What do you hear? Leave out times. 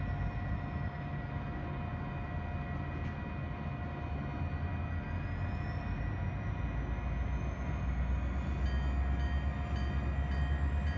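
Freight train of tank cars rolling slowly through a grade crossing.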